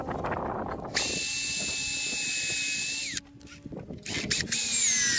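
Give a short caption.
Cordless drill-driver driving into wooden timber: after some handling rustle.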